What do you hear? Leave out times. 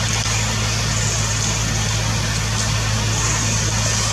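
A steady low hum, like a distant engine or motor, under a faint high hiss.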